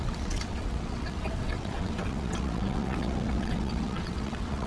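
A person chewing a mouthful of rigatoni pasta close to the microphone: quiet mouth sounds with faint, scattered small clicks.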